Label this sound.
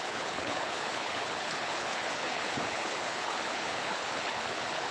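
rain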